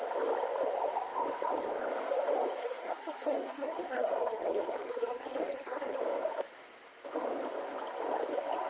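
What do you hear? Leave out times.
Underwater audio from swimming footage, played back through a computer speaker: muffled gurgling and bubbling of water, in long stretches broken by several short pauses.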